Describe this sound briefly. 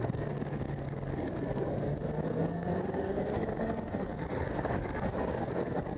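Motorcycle riding at road speed, heard from on the bike: a steady rush of wind over the microphone with the engine note underneath.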